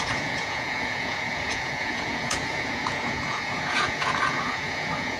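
A few faint, sharp snips of scissors cutting the corners of a cardstock strip at an angle, the clearest a little under two and a half seconds in, over a faint steady background hum.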